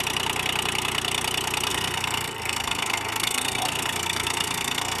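Mahindra B275 DI tractor's three-cylinder diesel engine running steadily, with a brief dip in its sound about two and a half seconds in.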